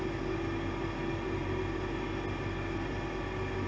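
Steady mechanical hum with a constant low drone that does not change.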